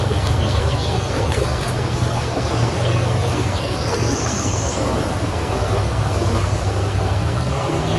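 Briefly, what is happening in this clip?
Shallow creek flowing over gravel, a soft steady wash of water under a low steady hum. A bird sings two runs of short falling high notes, with a single rising whistle between them.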